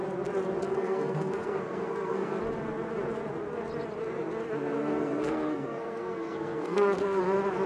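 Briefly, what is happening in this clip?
Many bees buzzing at a large hive: a dense, continuous drone of overlapping wingbeat pitches that waver as individual bees fly close past.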